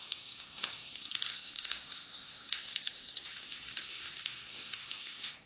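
Fatty beef slices frying in their own rendered fat and water in a nonstick pan, a faint sizzle with scattered sharp crackles and pops. The sizzle falls away sharply about five seconds in.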